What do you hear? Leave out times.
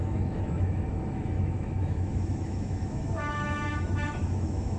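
Monte Generoso electric rack-railway car running uphill, heard from inside the passenger car with its windows open: a steady running noise and hum.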